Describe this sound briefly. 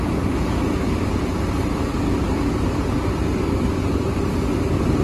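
Steady deep rumble of fire apparatus engines running, as when pumping water for hose streams.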